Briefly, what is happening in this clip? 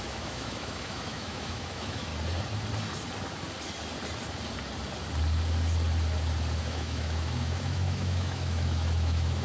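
Steady rain falling on a street and roof.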